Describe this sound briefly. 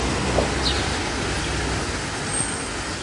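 A road vehicle passing on the street.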